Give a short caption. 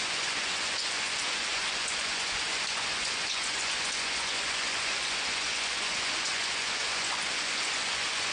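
Steady rain falling on the forest's leaves: an even hiss with scattered sharper drip ticks.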